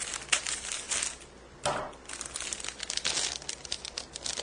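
Clear plastic bag of craft moss crinkling as it is snipped open with scissors and then handled, with a louder rustle about two seconds in.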